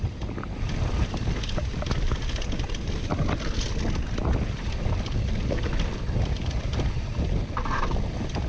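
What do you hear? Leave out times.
Wind buffeting a camera microphone during a fast mountain-bike descent: a constant loud, low rumble with rapid clicks and rattles from the enduro bike running over the trail.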